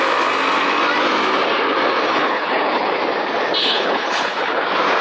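Motorcycle running along the road, its engine buried in heavy wind and road noise on the microphone, with a short high-pitched beep about four seconds in.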